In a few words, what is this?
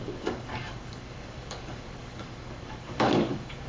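tail light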